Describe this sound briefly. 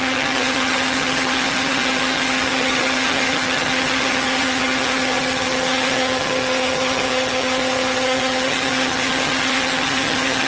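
Motor and propeller of an Arttech Coota RC model plane running at a steady high pitch, held at full power in flight after the take-off run. It is loud and close, heard from a camera on board.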